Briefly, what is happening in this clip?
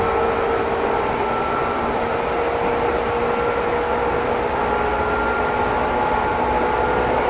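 Electric commuter train heard from inside the carriage, its inverter and traction motors whining in several tones that climb slowly in pitch as it picks up speed, over a steady running hiss.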